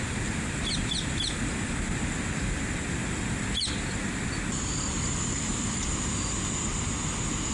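Small birds give a handful of short, high chirps in the first half, then a steady high insect drone starts about four seconds in and holds, over low steady outdoor background noise.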